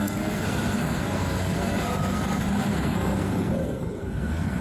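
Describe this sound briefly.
Small crawler bulldozer's diesel engine working under load as the dozer shoves a pile of stumps, brush and concrete rubble, its pitch rising and falling repeatedly as the load changes, with a few sharp knocks.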